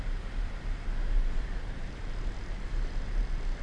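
Steady rumbling hiss of wind on an action camera's microphone, wavering in strength and growing slightly louder after about a second.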